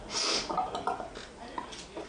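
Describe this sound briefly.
A glass beer bottle being drunk from and handled.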